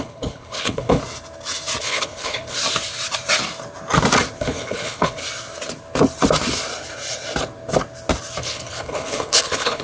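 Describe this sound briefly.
Cardstock being bent by hand and creased along its score lines, rustling and crinkling with many small clicks and taps.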